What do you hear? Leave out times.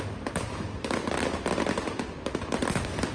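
Fireworks display.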